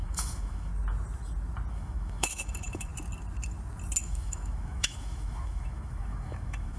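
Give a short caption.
A few sharp clinks with a brief ring.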